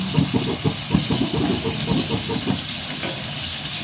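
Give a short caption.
Maida-dough karanji deep-frying in hot oil in a kadhai: continuous sizzling with crackling bubbles.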